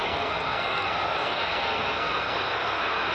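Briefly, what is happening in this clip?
Lockheed Martin F-35A Lightning II's jet engine running at taxi power as the fighter taxis past.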